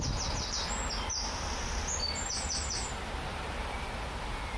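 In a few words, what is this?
birds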